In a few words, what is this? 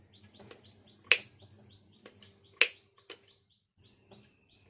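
clicks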